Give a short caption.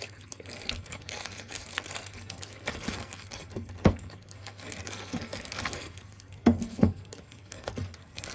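Plastic wrapping of frozen boiled udon crinkling and tearing as the bag and the individual portion packs are opened by hand.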